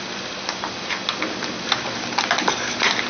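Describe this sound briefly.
Scattered light clicks and ticks of a drone battery pack being worked apart with nippers, cutting a lithium cell's connection tab free of the circuit board.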